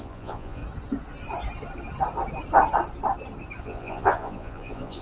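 Insects droning with a steady high tone, with a quick run of short animal calls about halfway through and one more a second later.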